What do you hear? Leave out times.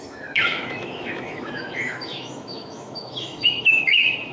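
Dawn chorus of songbirds.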